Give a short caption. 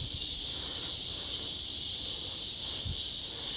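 Cicada calling with a steady, high-pitched buzz.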